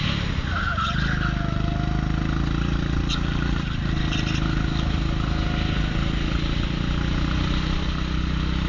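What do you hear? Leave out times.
Go-kart engine running hard, heard close up from on board the kart.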